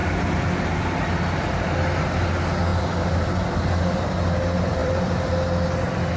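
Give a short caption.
Kubota DC-105X combine harvester's diesel engine and threshing machinery running steadily as it cuts rice.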